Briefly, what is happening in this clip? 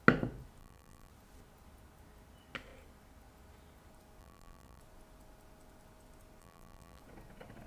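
A watch hand-setting press and a watch movement in its plastic holder being handled on a work mat.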